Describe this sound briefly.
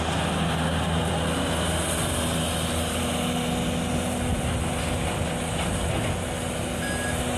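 Bobcat skid-steer loader's diesel engine running steadily as it carries bulk junk in its grapple bucket, with a garbage truck idling alongside.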